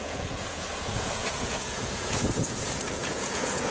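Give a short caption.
Surf washing onto a pebble beach, swelling and easing, with wind buffeting the microphone.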